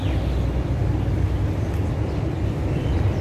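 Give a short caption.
Steady low rumble of city background noise outdoors.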